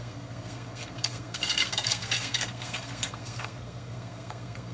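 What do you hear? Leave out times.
Paper and cardstock being handled on a cutting mat: scattered rustles, slides and light taps over a steady low hum.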